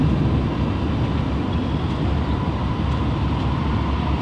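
Steady low road rumble inside a moving car.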